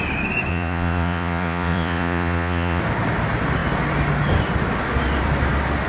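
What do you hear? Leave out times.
KiHa 48 diesel railcar's engine running at the platform.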